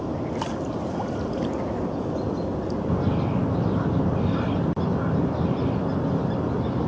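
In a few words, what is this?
animal calls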